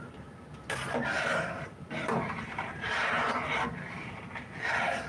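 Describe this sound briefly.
Spoon stirring lentil soup in a steel pot: a few soft scraping strokes, with a couple of light clicks of the spoon against the pot.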